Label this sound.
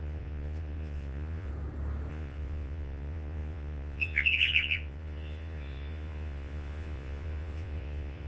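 bulbul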